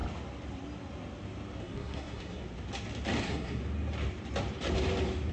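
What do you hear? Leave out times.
Automated side-loader garbage truck running steadily, with a series of metallic bangs and clanks as its arm lifts a cart and shakes it out into the hopper.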